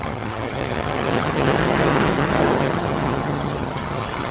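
Sea surf washing in over shoreline rocks, swelling to its loudest about two seconds in and then easing off.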